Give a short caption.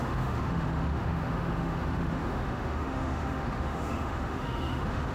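Steady rumble of vehicle noise with a low hum, holding level throughout.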